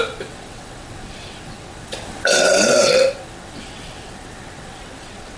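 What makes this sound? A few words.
burp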